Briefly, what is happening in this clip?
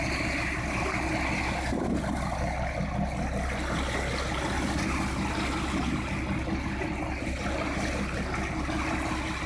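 A boat's engine running steadily while under way, with the rush of water from its wake.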